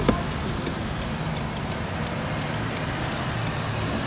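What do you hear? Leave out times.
A car driving slowly, its engine and road noise a steady low rumble heard from inside the cabin, with a few scattered light clicks.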